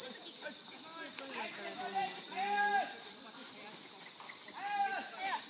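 Steady high-pitched chorus of crickets chirring without a break, with a voice calling out twice in the background.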